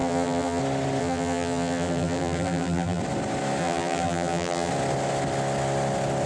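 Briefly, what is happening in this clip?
Boat motor running at a steady, unchanging pitch: a constant hum.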